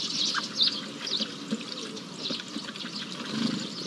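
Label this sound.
songbird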